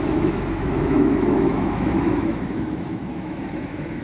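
Small red-and-yellow rail maintenance vehicle with a roof work platform running past at close range: its engine and wheels on the rails rumble, swelling about a second in as it goes by and easing off as it moves away.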